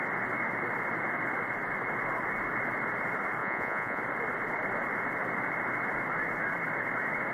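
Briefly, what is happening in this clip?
Steady static hiss from an SDRplay RSPduo receiver tuned to 1.930 MHz on the 160-meter ham band, heard between transmissions.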